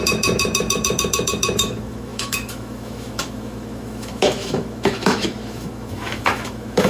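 A metal spoon taps rapidly against a ceramic bowl for about two seconds, and the bowl rings. A few separate knocks follow later as containers are handled and set down on the counter.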